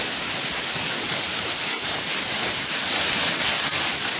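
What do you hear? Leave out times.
Tall dry grass rustling continuously as a herd of cattle walks through it.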